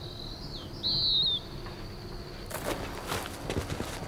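A bird's short warbling chirp, about a second and a half long, near the start. It is followed by a few soft rustles and clicks.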